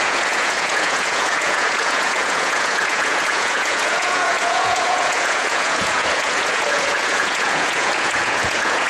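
Concert-hall audience applauding steadily, a dense even clatter of many hands.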